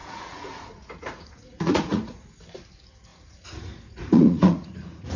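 Light knocks and clatter of a plastic water bucket and container being handled on a kitchen counter, with a louder pair of knocks near the end.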